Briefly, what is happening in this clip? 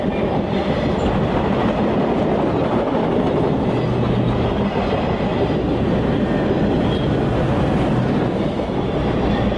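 Passenger cars of a train rolling past close by: a steady rushing rumble of steel wheels on the rails, with some clickety-clack, as the cars go by one after another.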